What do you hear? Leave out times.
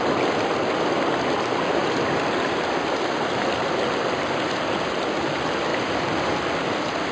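A river running.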